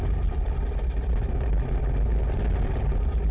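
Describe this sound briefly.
Yamaha Raptor 700R sports quad's single-cylinder four-stroke engine running under load at varying throttle as it rides a dirt track. Wind on the handlebar-mounted camera's microphone adds a heavy, steady low rumble.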